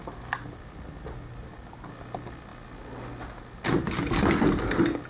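Handling noise from a plastic action figure: a few faint light clicks, then about three and a half seconds in, loud rustling and knocking as fingers grip and move the figure's hand close to the microphone.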